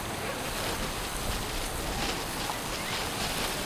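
Chorizo sausages and chicken sizzling on a steel grill grate over a freshly lit charcoal and wood fire: a steady hiss with small crackles.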